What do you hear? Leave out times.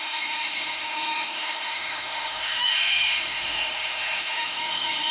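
Small handheld electric chainsaw sharpener running with a steady high-pitched whine as its grinding stone is worked along the saw chain's cutters.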